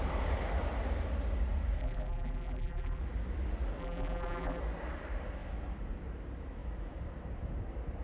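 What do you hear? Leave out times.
Twin-engine jet airliner at takeoff power, its engine roar with a deep rumble slowly fading as the plane rolls away and climbs out.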